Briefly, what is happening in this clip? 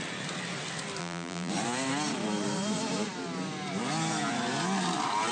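Motocross dirt bike engines on the track, revving up and down with each throttle change so the pitch keeps rising and falling.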